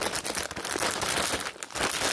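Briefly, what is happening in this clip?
Plastic packet of Kalkan kitten food crinkling and rustling as it is handled and opened.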